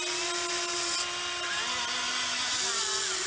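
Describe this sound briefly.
Electric motors of a Huina 580 RC excavator whining as the boom, arm and bucket dig. The pitch dips and rises in short repeated arcs as each function starts and stops, with a couple of brief pauses.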